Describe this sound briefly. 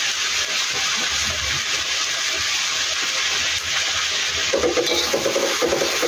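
Red chili spice paste sizzling steadily as it fries in a wok, with a metal spatula scraping and stirring it at times.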